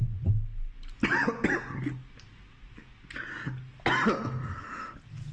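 A man coughing several times in rough bursts into his sleeve.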